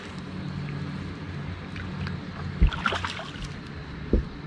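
Electric trolling motor on a bass boat humming steadily, cutting out for about two seconds in the middle and starting again near the end. Two dull thumps on the deck, about three and four and a half seconds in, and a few light ticks.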